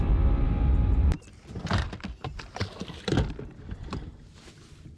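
Boat's outboard motor running under way, cutting off abruptly a little over a second in; then a few light knocks and rattles in the boat.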